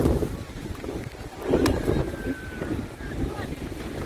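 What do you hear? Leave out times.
Wind buffeting the microphone with an uneven low rumble, under faint distant shouts from players on the pitch.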